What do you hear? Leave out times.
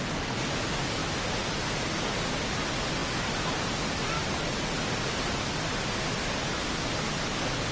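High Shoals Falls on Jacob Fork: the steady rush of a waterfall pouring over rock into a pool, as an even, unbroken roar of falling water.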